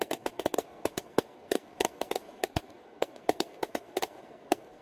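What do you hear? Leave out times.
Aerial fireworks going off.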